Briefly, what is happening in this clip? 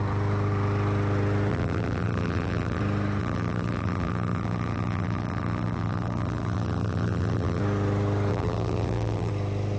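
Briggs & Stratton walk-behind lawn mower engine running at a steady speed with no surging, its plastic carburetor now fitted with a new main jet.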